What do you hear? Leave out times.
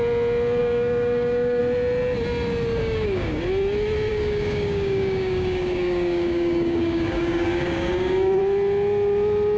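Sport bike engine at racing speed, heard onboard: the engine note climbs through the revs and drops at upshifts.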